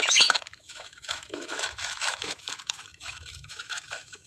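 Thin clear plastic water bottle, cut in half, crinkling and crackling as it is handled around a plant stem for air layering. Loudest in the first half-second, then softer irregular crinkles.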